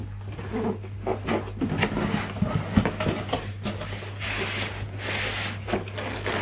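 Cardboard packaging being handled: box flaps and foam inserts rubbing and scraping against the cardboard, with irregular knocks and a longer scrape about two-thirds of the way through. A steady low hum runs underneath.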